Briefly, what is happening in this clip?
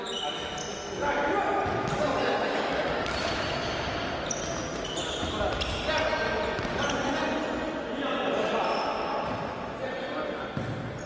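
Futsal match play in an echoing sports hall: the ball is kicked and bounces on the wooden floor again and again, with players shouting.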